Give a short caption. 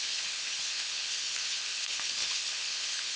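Steady hiss with scattered light clicks and taps of plastic LEGO bricks being handled, set down on the table and pressed together.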